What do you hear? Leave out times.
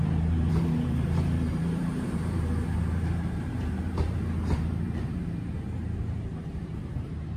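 Two coupled Class 221 Voyager diesel-electric trains pulling away, their underfloor diesel engines droning steadily, with a few sharp clicks as the wheels cross rail joints.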